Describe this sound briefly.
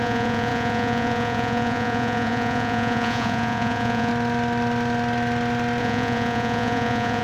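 Mahindra Yuvraj 215 mini tractor's single-cylinder diesel engine running at steady high speed, driving a rear-mounted shredder.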